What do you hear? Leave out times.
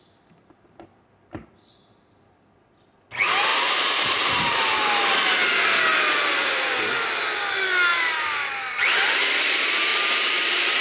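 Minli 1650 W electric plunge router, with no bit fitted, test-run in the hand.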